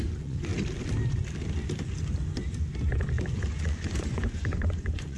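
Wind buffeting an action-camera microphone, a steady low rumble, with scattered light clicks and taps from the kayak and fishing gear.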